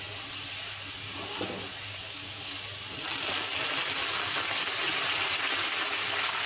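Hot peanut oil sizzling in a metal kadai around a frying tempering of dals, red chillies and small onions. About two and a half seconds in, a handful of chopped coriander leaves goes into the oil and the sizzling turns suddenly much louder and stays so.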